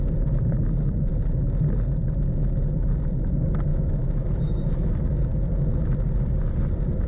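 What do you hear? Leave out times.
Steady wind rumble buffeting the microphone, with tyre noise on asphalt, from a bicycle coasting fast downhill on a paved mountain road.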